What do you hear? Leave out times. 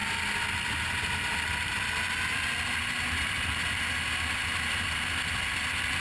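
Electric motor and gear drivetrain of a Vaterra Twin Hammers RC truck whining, rising and falling in pitch as it speeds up and slows, over the crunch of its tyres on gravel. The sound is heard from on board the truck.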